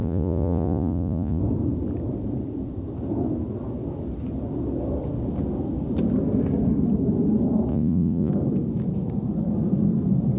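Wind buffeting the camera's microphone: a steady low rumble that grows louder in the second half, with a few faint ticks.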